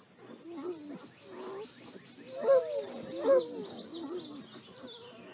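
Two wolves whining and moaning at each other while they nuzzle and mouth in play: a series of wavering, pitched cries. The two loudest come about three seconds in, under a second apart.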